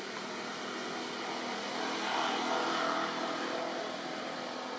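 A motor vehicle passing, its engine noise swelling to a peak about halfway through and then fading.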